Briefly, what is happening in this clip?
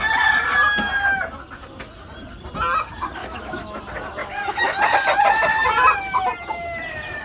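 Domestic chickens clucking, with roosters crowing.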